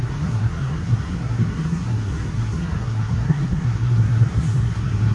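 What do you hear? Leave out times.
Steady low rumble of moving vehicles, even throughout with no distinct events.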